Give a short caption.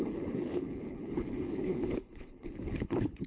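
Whitewater rushing and splashing around a kayak running a river rapid, heard close to the water. It holds steady.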